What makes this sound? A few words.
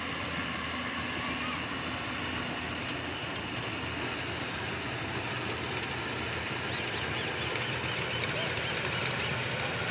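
combine harvester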